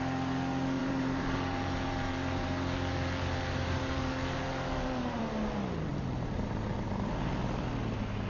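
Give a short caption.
Paramotor engine and propeller running at a steady high speed.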